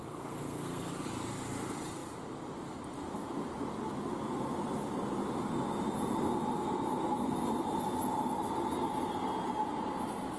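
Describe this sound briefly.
Street traffic with an RET Alstom Citadis tram approaching and passing: a continuous wash of cars and tram running.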